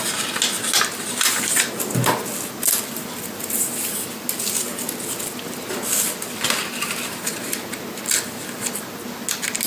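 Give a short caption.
Paper being handled and worked.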